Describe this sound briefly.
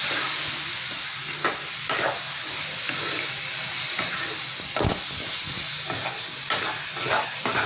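A spatula stirring and scraping a thick semolina, coconut and khoa mixture in a non-stick pan over the flame, over a steady frying sizzle.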